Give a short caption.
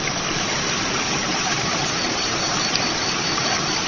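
Mountain creek rushing over rocks, a steady, unbroken wash of water.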